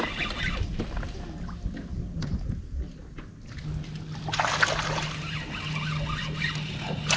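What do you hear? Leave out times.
Hooked bass splashing at the water's surface a few times as it is reeled toward the kayak.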